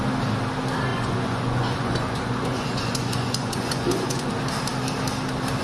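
Quick light clicking, several clicks a second starting about one and a half seconds in, as a metal cake turntable is spun with a palette knife held against the cake board, over a steady low hum.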